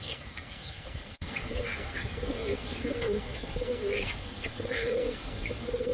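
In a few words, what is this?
sheep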